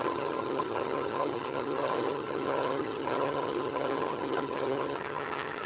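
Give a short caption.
Stone melanger refining liquid chocolate, its stone rollers running against the stone base in a steel bowl: a steady mechanical rattle over a hum.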